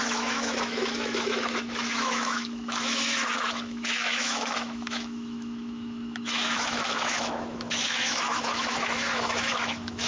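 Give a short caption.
Syma toy remote-control jet ski's water-jet drive spraying and splashing as it runs around a small pool.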